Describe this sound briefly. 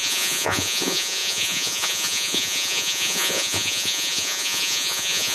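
Steady high-pitched chorus of jungle insects.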